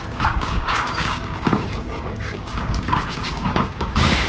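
Dogs panting and scuffling in play, with short clicks and scuffs and a breathy burst near the end.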